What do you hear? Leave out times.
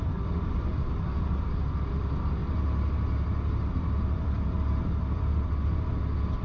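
Chenglong concrete mixer truck's diesel engine running under way, heard from inside the cab: a steady low rumble with a few steady tones above it.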